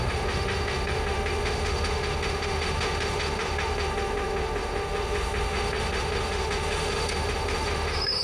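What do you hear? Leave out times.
Pair of diesel locomotives running light at low speed.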